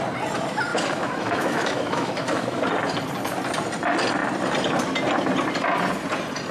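Miniature railway ride-on coaches rolling slowly along the track, their wheels and couplings giving irregular clicks and clanks over a low rumble.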